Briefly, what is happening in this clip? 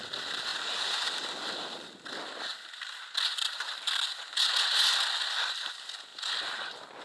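Skis scraping and chattering over hard-packed snow at speed, with wind rushing over the microphone.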